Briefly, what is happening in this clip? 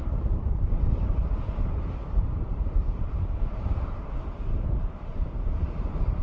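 Jet noise from a Boeing 737-800's CFM56-7B turbofan engines running, a steady noisy roar.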